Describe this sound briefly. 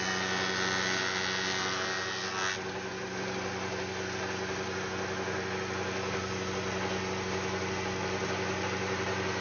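Bench-top spindle moulder running with a steady motor hum.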